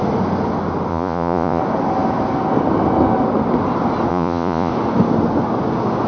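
Low, steady rumble of an approaching CSX diesel-hauled freight train, still far off and slowly getting louder.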